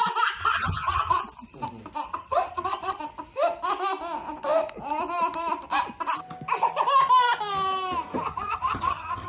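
Baby laughing in a long run of short, breathy bursts of giggles. About two-thirds of the way through, a steady tone starts up under the laughter.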